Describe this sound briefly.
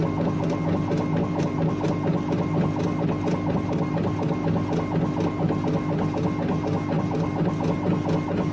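Laser engraver raster-engraving a can held in a stepper-driven rotary attachment: the laser head's stepper motors drive it rapidly back and forth in a fast, even, printer-like ticking rhythm over a steady hum.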